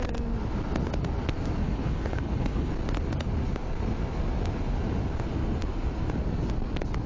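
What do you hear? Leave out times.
Heavy wind noise on a Sony LV1 lavalier mic while riding a Yamaha R15 V3 motorcycle at high highway speed, with engine drone underneath. This is the wind noise the rider fears is spoiling the mic's sound at speed.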